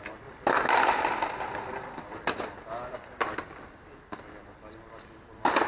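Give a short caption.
Frontenis rubber ball knocked by rackets and off the frontón wall and floor in sharp, irregular knocks.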